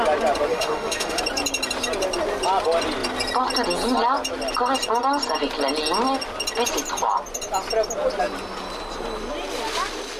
RobotAtWork Porte des Lilas RadioFreeRobots